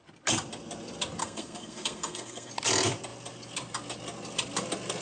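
A 1962 Williams World Series electromechanical pitch-and-bat game switched on with a sudden clunk about half a second in, then running with a steady hum and rapid mechanical clicking, with a louder burst near the middle. This is the noise of its faulty running man unit, whose base runners keep running nonstop.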